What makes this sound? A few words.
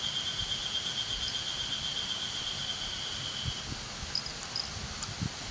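insect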